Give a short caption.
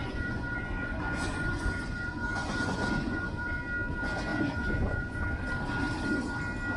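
Double-stack intermodal freight train passing close by: a continuous rumble and clatter of steel wheels on the rails.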